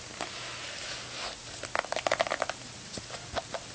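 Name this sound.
cat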